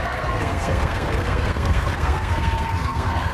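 Studio audience applauding steadily, with voices calling out over the clapping.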